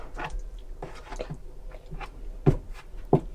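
A metal spoon tapping and scraping against a bowl during a meal of soured milk, with eating sounds: about ten irregular small clicks and knocks, the loudest near the end.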